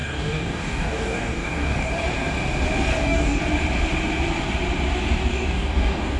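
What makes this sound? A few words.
metro train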